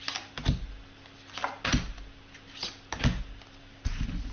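A deck of tarot cards being shuffled and handled: three separate soft taps or thuds of cards knocking together, about one every second and a quarter, then a short rustle of shuffling near the end.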